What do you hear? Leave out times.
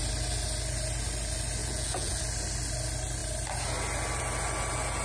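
Handheld electric heat gun blowing steadily, drying freshly airbrushed matte finisher on the leather.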